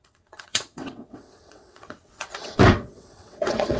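Hard plastic parts of a Dyson V7 cordless vacuum being handled: a few light clicks, then one sharp knock about three seconds in.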